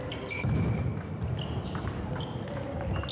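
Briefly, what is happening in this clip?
Table tennis rally: the plastic ball clicking sharply off rubber-covered paddles and bouncing on the table in quick succession, in a large echoing hall.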